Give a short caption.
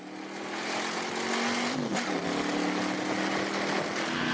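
Weineck Cobra replica's V8 engine accelerating hard through the gears, heard from the cockpit.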